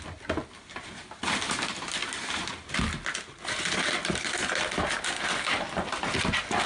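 Christmas wrapping paper being torn open and crumpled by hand, a dense crackling rustle that starts about one and a half seconds in, with quieter rustling of paper before it.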